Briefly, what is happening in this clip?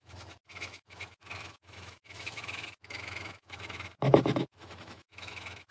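Graphite pencil hatching on drawing paper.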